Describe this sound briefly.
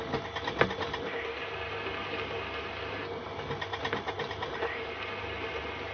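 Pillar drill running, its bit cutting a hole in a solid aluminium billet: a steady machine hum.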